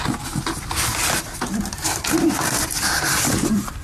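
Cardboard box rustling and scraping as hands reach in and lift a pigeon out, in short irregular scrapes and taps.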